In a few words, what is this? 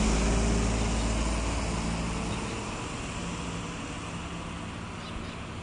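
car engine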